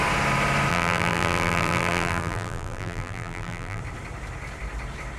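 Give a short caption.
A Humvee's freshly swapped 6.5 L turbo-diesel V8 is revved, heard from inside the cab. The engine climbs and holds at around 2,000 rpm.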